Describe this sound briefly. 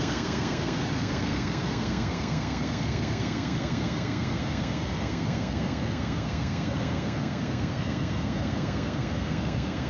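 Steady rush of water pouring over a river weir.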